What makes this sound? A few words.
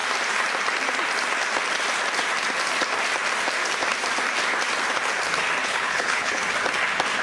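audience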